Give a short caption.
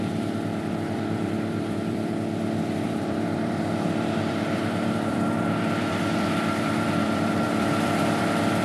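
Gleaner R75 combine harvester's diesel engine and threshing machinery running steadily under load while harvesting wheat, growing louder as the machine comes closer.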